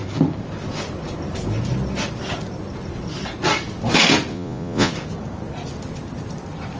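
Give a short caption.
A small dog playing roughly with a large ball on concrete: a series of knocks and scrapes as the ball is bumped and pushed.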